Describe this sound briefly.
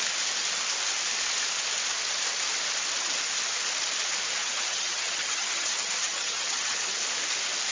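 Waterfall splashing steadily, a constant even hiss of falling water with water still running between the ice.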